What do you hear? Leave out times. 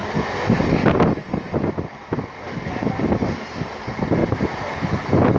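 Passenger train coach running at speed: wheels clattering and knocking on the rails with rushing air noise.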